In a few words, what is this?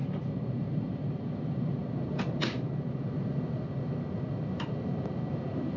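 locomotive cab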